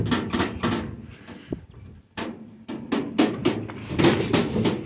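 Small steel utility trailer being pushed by hand, its box rattling and clanking with a run of irregular sharp metal knocks, thickest in the second half.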